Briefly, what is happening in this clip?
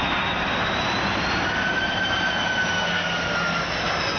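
Airbus A330-200 airliner on final approach, passing close by.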